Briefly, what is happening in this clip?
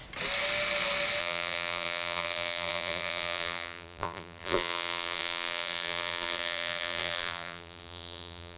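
Bosch cordless electric screwdriver backing out screws from a guitar body's plates and pickups.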